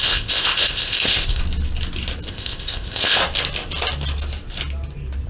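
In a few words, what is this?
card pack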